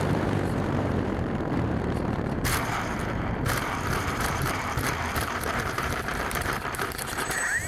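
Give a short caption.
Onboard sound of an E-flite Timber RC plane's electric motor and propeller under heavy wind rush, the motor's hum sinking lower as it is throttled back on the descent.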